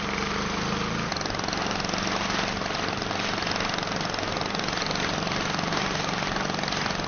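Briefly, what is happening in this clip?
A river longboat's motor running steadily at speed over rushing water, heard from on board.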